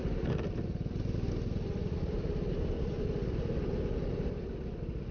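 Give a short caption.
Go-kart engine running hard on track, its pitch rising and falling as the kart speeds up and slows through the corners, heard up close from the kart itself.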